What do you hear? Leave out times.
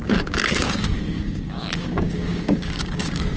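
Plastic soft-bait packaging crinkling and rustling as it is handled, with scattered small crackles and clicks.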